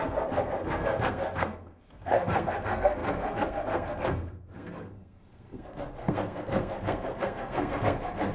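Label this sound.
woodworking tool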